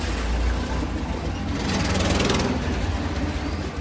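Steady low rumble of passing road traffic, with a louder hiss swelling about two seconds in and fading by about two and a half seconds.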